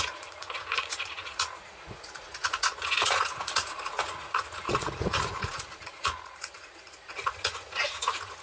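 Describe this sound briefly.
Irregular metallic clinks, rattles and scrapes as old wiring and parts are pulled and bent by hand inside the chassis of a vintage electrical unit.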